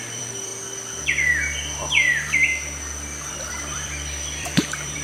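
Forest ambience: a bird gives two falling calls in quick succession, over a steady high insect drone. A low steady hum comes in about a second in, and there is a single sharp click near the end.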